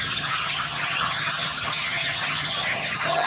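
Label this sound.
speech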